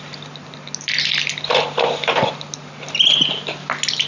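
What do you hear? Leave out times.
Ducklings peeping: short high chirps, many times and often in quick runs. Between them come the crunching, splashy noises of ducklings pecking and dabbling in feed and water dishes.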